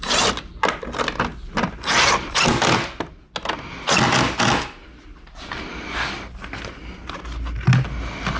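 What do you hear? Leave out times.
Plastic fairing panels being pressed and clipped back into place.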